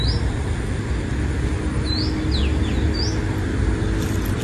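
A bird chirping: short rising notes about a second apart and a couple of quick falling calls, over steady low background noise. A few sharp clicks near the end.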